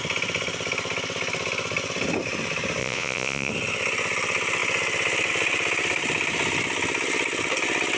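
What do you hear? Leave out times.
Power tiller's single-cylinder diesel engine running steadily as the machine churns through a flooded paddy on cage wheels.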